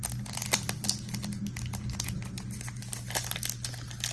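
Plastic wrapper of a Donruss basketball trading card pack crinkling and crackling in quick irregular bursts as fingers work it open at its sealed end.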